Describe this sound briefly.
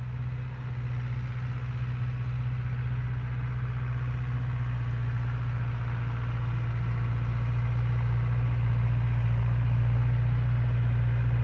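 Tractor engine running steadily under load while pulling a manure spreader on a hydraulic drive-axle trailer across a slope. It grows gradually louder.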